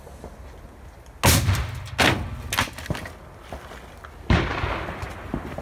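Dum Bum firecrackers exploding inside a washing machine. A loud bang comes about one and a half seconds in, then two sharp cracks within the next second and a half. Another bang near the end trails off into about a second of rushing noise.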